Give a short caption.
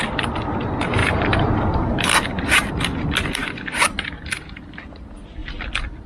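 Corrugated plastic tubing being worked onto a solar panel's cable by gloved hands.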